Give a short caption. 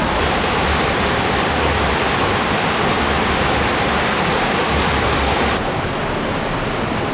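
Rain-swollen stream rushing over boulders and small rapids.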